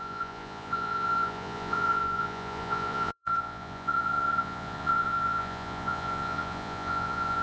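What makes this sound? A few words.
boom lift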